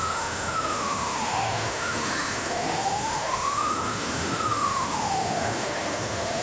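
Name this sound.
siren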